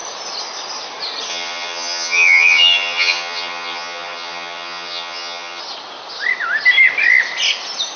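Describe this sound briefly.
Common blackbird singing.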